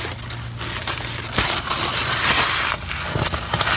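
Paper food packaging being handled, rustling and crinkling with a few sharper crackles, a little quieter for the last second.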